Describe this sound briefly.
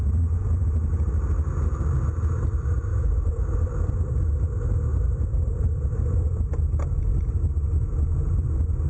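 Loud, steady wind rumble over the microphone of a handlebar-mounted camera on a road bike descending at speed.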